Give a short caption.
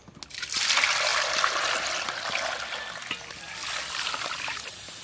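Water pouring and splashing into a large aluminium pot over a tied pork belly roll.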